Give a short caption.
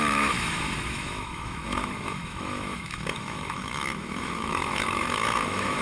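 Honda CRF250R motocross bike's single-cylinder four-stroke engine revving up and falling back over and over as it is ridden hard, heard from on the bike itself.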